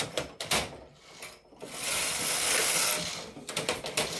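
Jones KH-588 knitting machine carriage drawn across the needle bed on a tuck-stitch row: a few sharp clicks and knocks, then a steady rasping slide of about two seconds starting about two seconds in, then more clicks near the end.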